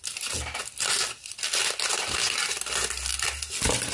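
Aluminium foil wrapped around a döner kebab being crinkled and peeled open by hand, in irregular bursts of crackling rustle.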